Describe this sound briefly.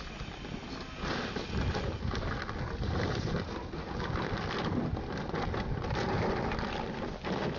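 Granular urea fertilizer poured from a plastic sack into a corn planter's hopper: a steady rush of many small ticks as the pellets slide into the box.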